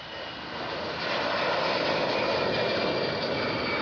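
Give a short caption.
Airbus A320-214's CFM56-5B turbofan engines at take-off thrust as the jet lifts off and climbs past.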